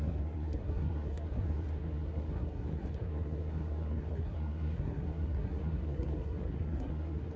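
Steady low hum of a running car's engine and road noise, heard from inside the cabin.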